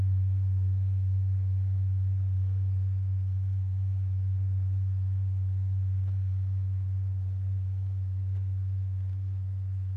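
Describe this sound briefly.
Steady low pure tone exciting a stretched diaphragm strewn with lycopodium powder, setting the powder clumping and circulating.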